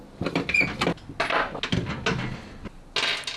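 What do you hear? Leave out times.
Small steel bolts and nuts clinking onto a wooden workbench.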